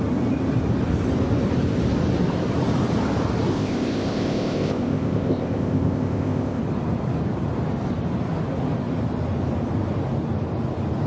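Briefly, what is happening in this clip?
Steady rushing noise.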